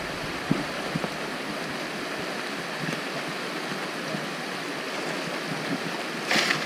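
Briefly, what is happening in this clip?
A shallow, rocky creek rushing steadily, with a few sharp clicks or knocks scattered through it.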